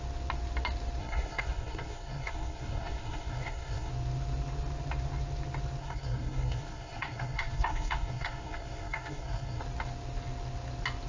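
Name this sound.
hand tools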